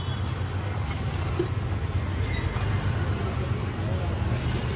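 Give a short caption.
Juice being poured from a steel jug through a strainer into a glass, over a steady low hum.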